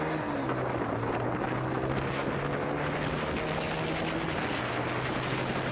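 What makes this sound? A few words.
motorcycle engine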